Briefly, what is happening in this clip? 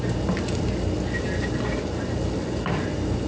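Soft wet plops and a few light clicks as chicken pieces are dropped into simmering cream sauce in a pan, over a low steady hum.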